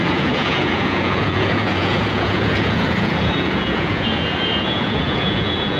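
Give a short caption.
Heavy road traffic: the engines and tyres of passing auto-rickshaws, trucks, scooters and motorcycles run in a continuous steady din, with short high-pitched tones sounding now and then.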